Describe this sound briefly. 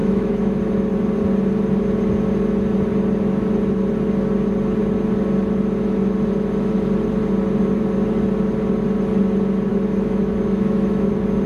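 Steady hum of a car ferry's on-board machinery, several steady tones over a low drone.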